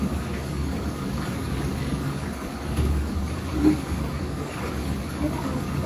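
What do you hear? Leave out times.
Bathtub tap running steadily into a half-filled tub, an even rushing of water.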